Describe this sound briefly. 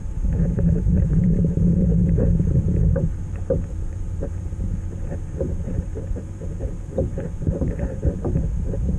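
Water lapping and moving against a kayak hull and an underwater camera housing, heard from just below the surface: a muffled low rumble with scattered sharp clicks and knocks.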